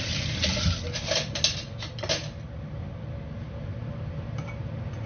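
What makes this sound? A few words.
liquid splashing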